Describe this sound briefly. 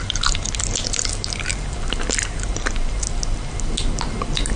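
Close-miked ASMR mouth sounds.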